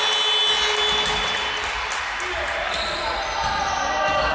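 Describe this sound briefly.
A basketball dribbled on a wooden hall floor, with voices calling out, all echoing in a large sports hall.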